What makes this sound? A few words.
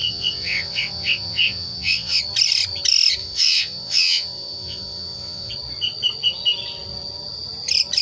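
shrike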